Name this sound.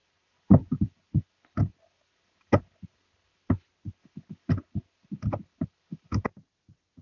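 clicks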